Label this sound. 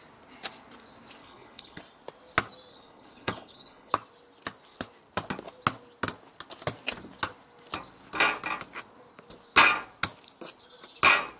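football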